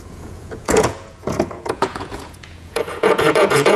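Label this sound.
file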